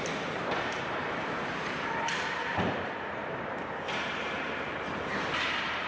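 Ice hockey play close to the net: skate blades scraping the ice, with a few sharp stick-and-puck clicks and one dull thump about two and a half seconds in.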